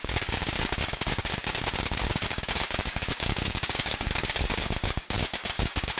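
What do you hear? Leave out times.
Three-stage ground fountain firework.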